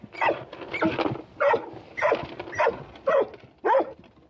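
Puppy yapping: a run of short, high barks about two a second, with a brief pause near the end before another bark.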